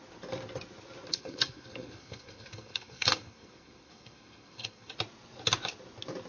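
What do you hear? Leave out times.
A small screwdriver working screws out of a hard plastic action figure, with hands handling the plastic parts.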